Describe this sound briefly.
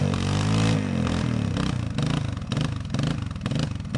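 Honda FourTrax 300 4x4 ATV's single-cylinder four-stroke engine working under load on a hill climb, revving up and down over and over as the throttle is worked.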